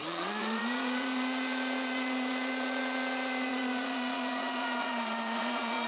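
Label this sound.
electric planer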